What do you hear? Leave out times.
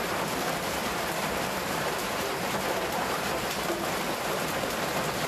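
Rain falling steadily on a corrugated metal roof: a dense, even hiss that does not let up.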